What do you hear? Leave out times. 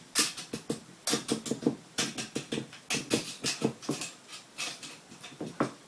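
Small metal hardware (bolts, washers and nuts) clicking and clattering against an aluminum bar as it is fitted into drilled holes by hand: a quick, irregular run of light clicks.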